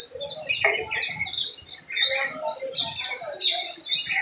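Small birds chirping, with short rising whistled notes repeated about once a second over a busier chatter of calls.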